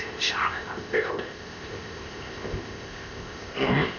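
A person whispering briefly, with a sharp click about a second in.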